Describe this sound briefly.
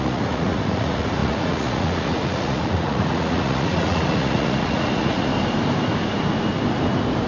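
Steady low outdoor background rumble.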